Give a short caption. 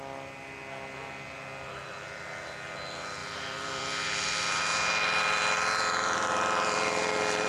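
Aerolite 103 ultralight's two-stroke engine and propeller droning as it flies past.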